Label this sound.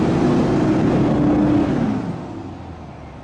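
vehicle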